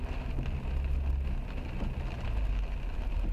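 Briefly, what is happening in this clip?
Heavy rain falling on a moving car, heard from inside the cabin: a steady hiss of rain and wet-road tyre noise over the low, even drone of the car driving at speed.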